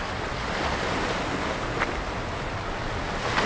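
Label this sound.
ocean waves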